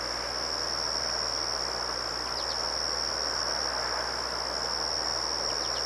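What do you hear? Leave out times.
Steady chorus of crickets, one continuous high-pitched trill that never breaks, over a soft background rush.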